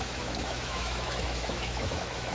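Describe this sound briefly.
Kitchen knife chopping sea anemone on a plastic cutting board.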